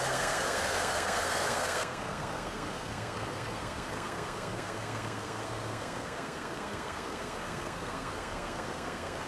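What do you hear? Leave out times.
Rushing, splashing water of an upward-flowing waterfall fountain, a steady wash of noise.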